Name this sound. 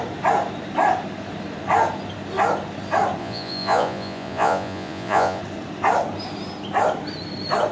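dog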